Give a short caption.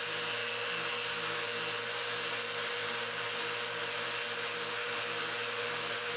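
Vacuum cleaner running steadily, drawing air through a Flowbee vacuum hair clipper as it is passed over the hair, its clipper blades driven by the suction. An even, unbroken hum with a strong single whine over a rush of air.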